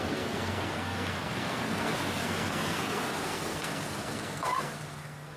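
A car drives up on a wet road with a steady tyre hiss and stops with a brief squeal. About a second later a car door clicks open sharply.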